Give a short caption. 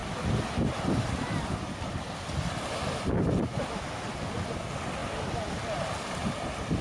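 Small waves washing on a sandy shore.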